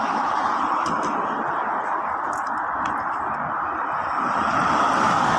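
Steady hiss of road traffic on a multi-lane road, swelling as a car passes about five seconds in.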